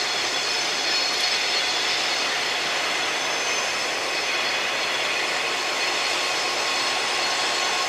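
An EMD FP9 diesel locomotive leading a GP7 approaches with its 567 engines running steadily under a rumble of the moving train. A faint, steady high-pitched whine sits over the rumble.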